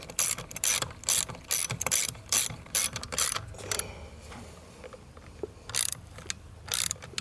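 Hand ratchet clicking as it tightens the diffuser screws on a pool pump: a quick run of about nine short ratcheting strokes, a pause, then three more near the end.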